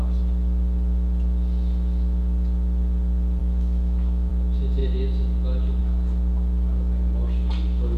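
Steady low electrical mains hum with a stack of overtones, unchanging throughout. Faint, indistinct voices come through briefly about four and a half and seven and a half seconds in.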